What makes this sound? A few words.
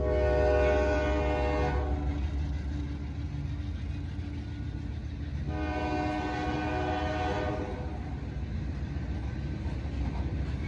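train horn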